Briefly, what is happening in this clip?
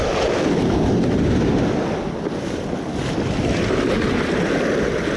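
Surf washing in around the legs, with wind buffeting the microphone.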